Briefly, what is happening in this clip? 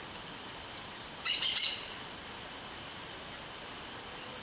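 Evening countryside chorus.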